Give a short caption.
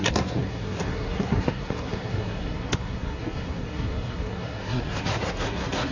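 Hand saw cutting wood in long runs of rapid back-and-forth strokes, stopping briefly between runs.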